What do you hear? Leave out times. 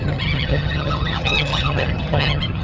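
A flock of seabirds calling over open water, many short, arched calls overlapping at irregular times, over a steady low rumble of wind on the microphone.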